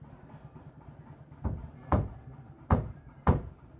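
A series of sharp, loud thuds or knocks starting about one and a half seconds in, four of them roughly half a second to a second apart, over a faint low steady background.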